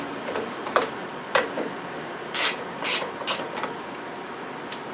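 Sharp, irregular clicks, about seven over five seconds, as a screwdriver and hands work at the plastic air-cleaner housing of a lawnmower engine while the carburetor is being taken off.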